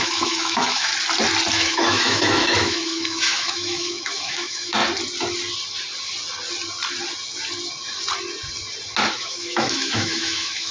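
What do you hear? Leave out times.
Fried chicken pieces being stirred into a sizzling masala gravy in a steel pan, the spoon now and then knocking and scraping against the pan.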